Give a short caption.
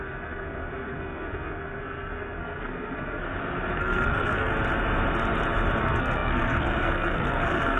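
Small motorcycle engine running under way, mixed with heavy wind noise on a helmet-mounted camera's microphone.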